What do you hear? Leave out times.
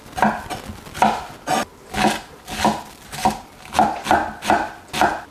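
Chef's knife chopping on a wooden cutting board.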